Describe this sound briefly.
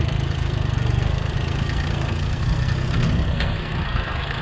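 International 234 compact tractor engine running steadily while the front-end loader lifts and dumps fill, its level swelling and easing a little with the load. A few short clicks sound over it.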